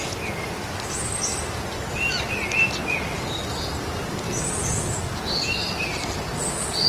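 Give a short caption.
Birds chirping over steady outdoor background noise.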